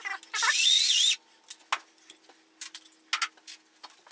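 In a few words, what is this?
impact driver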